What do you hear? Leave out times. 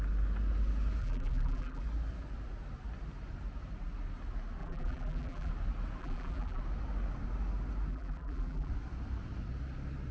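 Street traffic noise outdoors.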